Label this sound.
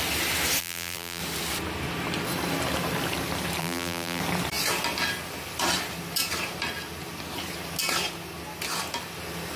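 frying food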